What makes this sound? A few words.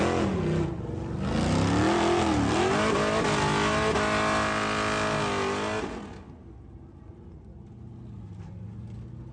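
buggy engine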